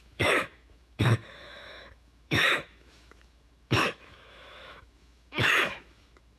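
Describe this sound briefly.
A man coughing in a fit.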